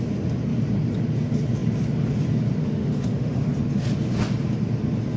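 Steady low rumble of supermarket background noise, such as refrigeration and ventilation, with a brief hiss about four seconds in.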